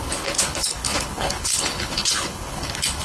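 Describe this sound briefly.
Close-miked mouth sounds of a person eating braised duck leg: a steady run of wet chewing, lip smacks and quick sucking clicks as the meat is bitten and gnawed off the bone.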